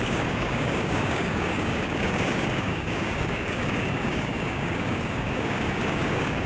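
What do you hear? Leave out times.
Wind rushing over the microphone of a motorcycle-mounted camera on a moving Honda CB500, with the bike's engine and road noise underneath.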